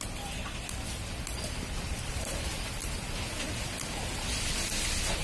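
Fresh mint being plucked off its stems by hand: small sharp snaps of the stems, roughly one every half second to a second, over a faint rustle of leaves.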